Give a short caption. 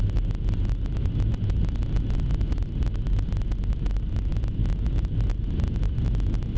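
Boeing 737-700's CFM56-7B jet engines at takeoff thrust, heard inside the cabin over the wing: a loud, steady rush of engine and airflow noise through the takeoff roll and liftoff.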